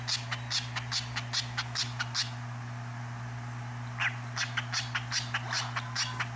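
Cockatiel calling in a rapid series of short, harsh chirps, about four a second, with a pause of about a second and a half midway.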